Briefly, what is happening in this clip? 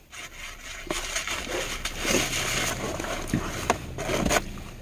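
Paper rustling and crinkling as a napkin and food wrapper are handled, with a few small sharp clicks.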